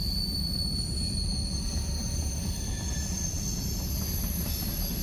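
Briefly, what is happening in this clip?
CSX freight train G412 rolling past, a steady rumble of wheels on rail.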